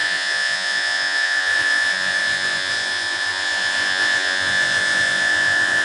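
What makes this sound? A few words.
angle grinder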